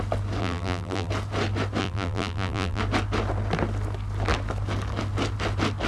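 Wet squelching of two soapy IKEA bath loofahs being squeezed and kneaded by hand in sudsy water, a quick run of squishes about three to four a second. A low steady hum runs underneath.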